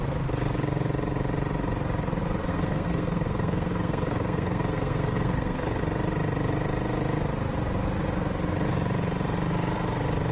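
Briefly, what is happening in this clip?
Honda CBR motorcycle engine running steadily at an even, unchanging pitch.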